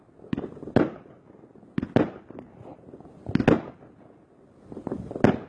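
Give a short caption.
Aerial fireworks bursting overhead.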